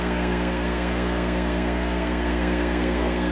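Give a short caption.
Multiscore MR 21 panel rip saw running.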